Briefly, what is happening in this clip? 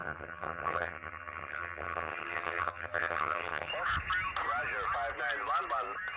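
The speaker of a Xiegu X6100 HF transceiver being tuned up the 20-metre band. Static and hiss carry single-sideband voices that come and go, with now and then a brief whistling tone.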